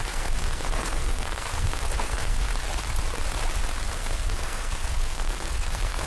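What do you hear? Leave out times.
Rain falling on shallow muddy floodwater.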